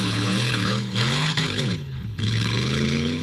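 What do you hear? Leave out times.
Rock bouncer buggy's engine revving hard in two long throttle bursts as it climbs the dirt hill, its pitch rising and falling.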